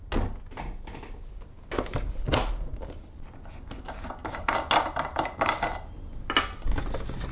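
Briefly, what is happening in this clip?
Small objects being handled at close range: many light clicks, taps and clatters, with a few busier stretches of rustling and knocking.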